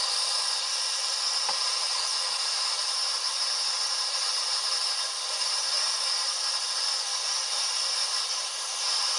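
Hand-held gas torch burning with a steady hiss, its flame heating a ladle to melt lead.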